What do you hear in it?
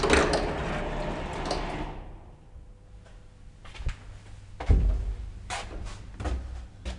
Sound effects > Other mechanisms, engines, machines
Old Soviet Blockhouse Elevator
Taking an elevator ride in an old soviet building.